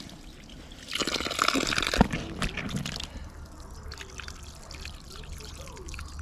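Water running from an outdoor brass tap onto a rubber gumboot and splashing into a muddy puddle as the boot is rinsed of mud. The splashing is louder for about two seconds, starting half a second in.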